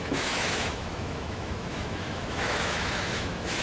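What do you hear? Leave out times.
Upholstery fabric rustling and swishing in several soft strokes as gloved hands pull and smooth it over a foam seat cushion.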